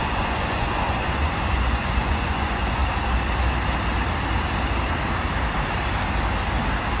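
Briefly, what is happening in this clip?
Steady outdoor background noise: a low rumble under an even hiss, with no bird calls standing out.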